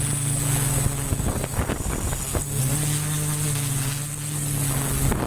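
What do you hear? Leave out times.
Multicopter's electric motors and 15x5.5 propellers buzzing steadily in a hover, with a thin high motor whine above; the pitch wavers slightly as the motors correct.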